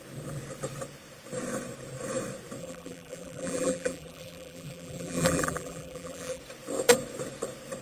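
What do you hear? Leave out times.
Wind and water noise aboard a sailing yacht running under spinnaker, swelling in irregular surges.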